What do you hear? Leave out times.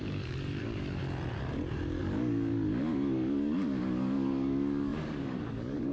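Motocross bike engine heard from on board, revving up and dropping back over and over as the rider accelerates, shifts and rolls off around the track.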